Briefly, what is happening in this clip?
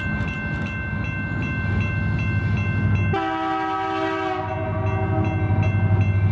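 Diesel freight locomotives rumbling as they approach, with a long steady high-pitched tone held over the rumble for most of the first three-quarters.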